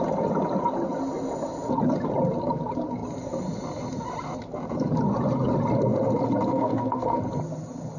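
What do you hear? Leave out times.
Scuba regulator breathing heard underwater.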